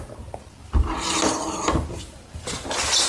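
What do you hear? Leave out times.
Telescopic metal antennas on a Gemsound GMW-61 wireless microphone receiver being pulled out and adjusted by hand: a few separate scraping, rattling handling noises with small knocks.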